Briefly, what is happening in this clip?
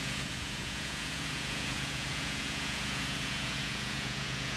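Zero-turn riding mower running steadily while mowing grass: a steady engine hum over a wide rushing noise.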